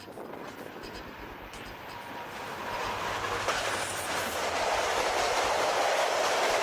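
An EMD F40PH-3 diesel locomotive hauling passenger coaches passes close by at speed, its engine and wheels-on-rail noise growing steadily louder and loudest as the coaches go by in the last few seconds.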